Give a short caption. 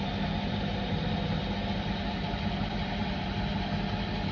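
Washing machine drum on its spin cycle, heard from inside the drum: a steady hum and rumble that rises slowly in pitch and gets louder as the spin speeds up from about 600 toward 750 rpm.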